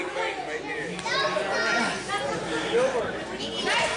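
Wrestling crowd at ringside, many voices talking and calling out over one another.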